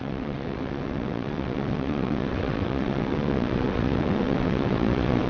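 A steady rushing noise like wind or distant surf, slowly swelling louder.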